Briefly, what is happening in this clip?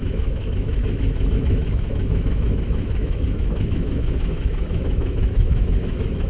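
Inboard diesel engine of an Endeavour 32 sailboat running steadily, its low, even drone and clatter heard from on deck.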